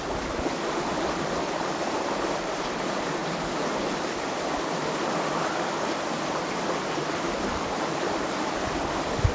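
Steady rushing of flowing water. A single low thump sounds near the end.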